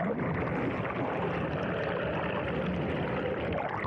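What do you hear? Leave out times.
Muffled rushing of water heard through an action camera held underwater beside a moving boat, steady and dense.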